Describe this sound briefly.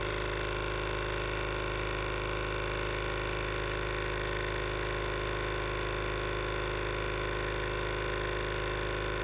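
Homemade air compressor running steadily as it pumps air into a sealed plastic water bottle, building up pressure.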